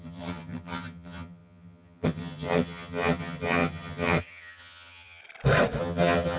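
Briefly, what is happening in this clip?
Hand saw cutting through 1/2-inch plywood: a few short starting strokes.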